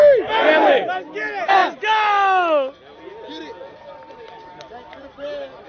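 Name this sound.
team cheer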